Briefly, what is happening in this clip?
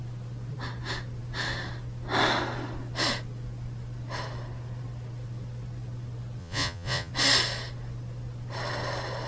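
A dancer breathing audibly in several long, drawn breaths.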